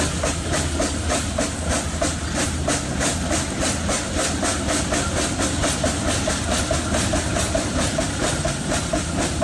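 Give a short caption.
Minneapolis steam traction engine running.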